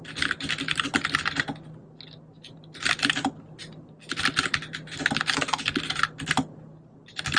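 Typing on a computer keyboard: fast runs of key clicks in several bursts, with short pauses between them.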